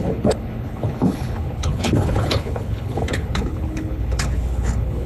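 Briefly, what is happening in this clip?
Hydraulic hoses being pulled and pushed along the underside of a tractor, making scattered clicks, knocks and rustling at irregular intervals.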